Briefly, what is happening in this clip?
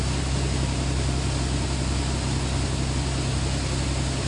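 A boat's engine running steadily under way, a low, even drone, with the rush of water from the wake.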